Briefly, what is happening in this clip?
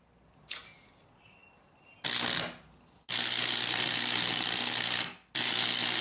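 A high-voltage electric arc burns through a raw potato between two wire electrodes. It makes a loud buzzing crackle over a mains hum and is switched on and off in bursts.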